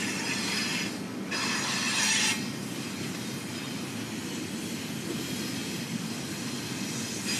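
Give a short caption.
BNSF double-stack intermodal freight train rolling past, its cars rumbling steadily over the rails.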